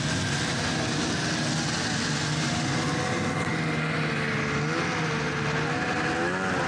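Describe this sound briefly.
Several vintage snowmobiles running as the sleds pull away one after another: a steady engine drone.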